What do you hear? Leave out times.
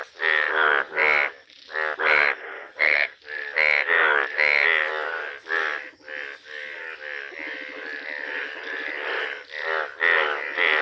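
A chorus of male Indian bullfrogs in breeding colour, yellow with blue vocal sacs, giving loud pulsed croaks in quick runs.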